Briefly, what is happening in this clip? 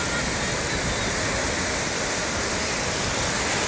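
Ocean surf breaking and washing up the sand close by, a steady loud rush of water.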